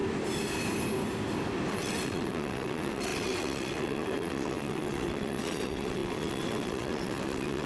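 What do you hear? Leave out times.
Freight train cars rolling past on a curve: a steady rumble of steel wheels on rail.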